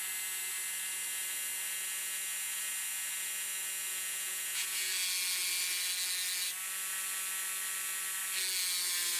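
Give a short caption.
Small electric rotary tool running steadily, its spinning bit worked against the metal parts of a petrol lighter.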